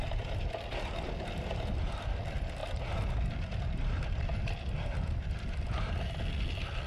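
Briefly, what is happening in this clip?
Cyclocross bike being raced over rough ground: steady wind rumble on the microphone, with the bike rattling and clicking over bumps.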